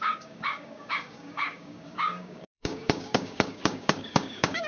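A dog barks five times, about half a second apart. After a sudden break, a hammer strikes a chisel against decorative concrete ventilation blocks in a fast run of sharp knocks, about four or five a second, chipping a block out of the wall.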